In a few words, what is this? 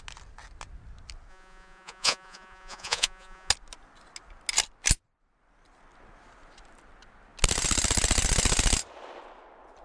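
submachine gun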